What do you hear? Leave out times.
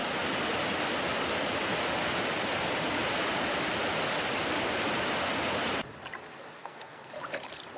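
Glacial meltwater torrent rushing loudly and steadily over boulders.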